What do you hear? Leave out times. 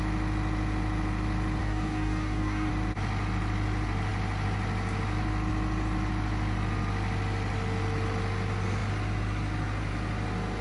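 Caterpillar hydraulic excavator's diesel engine started from cold in near-freezing air.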